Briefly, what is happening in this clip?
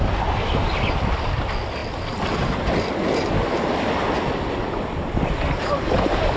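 Surf washing against the jetty with wind rumbling steadily on the microphone.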